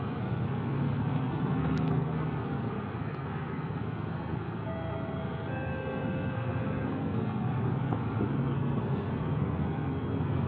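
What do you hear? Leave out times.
Mercedes-Benz Citaro diesel city bus heard from inside the cabin: its engine and drivetrain run steadily with a low hum as the bus moves off and drives on, growing slightly louder.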